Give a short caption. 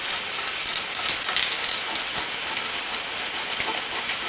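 Scattered light metallic clicks and taps as a crankcase splitter tool is unscrewed and taken off a Kawasaki two-stroke engine's cases.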